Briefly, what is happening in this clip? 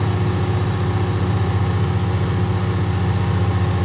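Diesel engine of a truck-mounted crane running at a steady, unchanging speed.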